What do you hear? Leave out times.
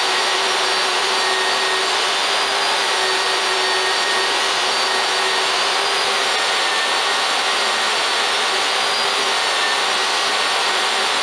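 Jobsite table saw running at a steady pitch while a thin sheet is fed through the blade in a rip cut.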